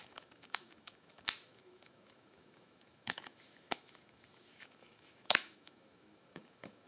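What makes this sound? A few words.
plastic handling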